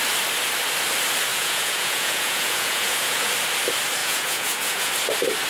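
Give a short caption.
Eel pieces frying in a wok with a steady sizzle.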